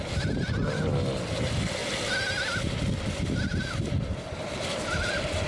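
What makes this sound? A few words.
sheep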